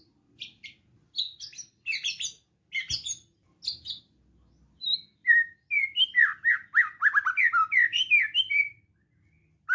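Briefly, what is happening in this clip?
White-rumped shama giving short high chirps.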